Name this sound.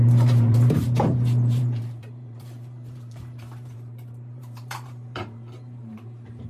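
circular saw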